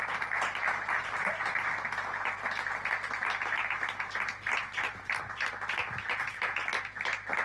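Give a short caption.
Audience applauding.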